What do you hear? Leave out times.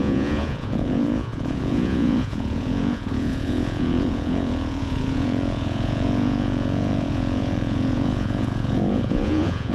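KTM EXC 300 TBI single-cylinder two-stroke dirt bike engine under riding, its revs rising and falling constantly, with a few knocks from the bike over rough ground.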